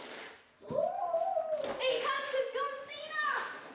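A child's high-pitched, excited vocalising held for a couple of seconds, starting about a second in. Just before it, wrapping paper crackles and tears.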